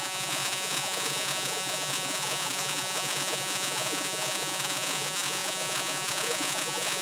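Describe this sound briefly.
Electric motors and propellers of a coaxial eight-rotor multicopter (MikroKopter Koax-Quadro X8), heard from on board as a loud, steady hum-whine.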